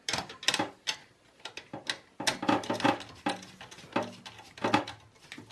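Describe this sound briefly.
Screwdriver tightening the spring-loaded mounting screws of a CPU heatsink cooler in a desktop tower: an irregular run of sharp clicks and short metallic scrapes.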